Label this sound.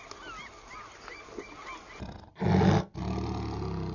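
lion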